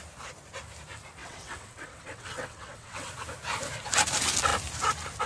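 Dogs panting close by, in quick repeated breaths that get louder in the second half as the dogs come running up.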